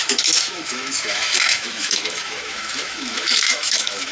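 Glass marbles clicking and clattering down a plastic marble run and into its collecting tray, in several quick clusters of clicks: near the start, twice around the middle, and again near the end.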